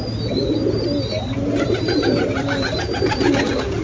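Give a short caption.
Domestic pigeons cooing continuously.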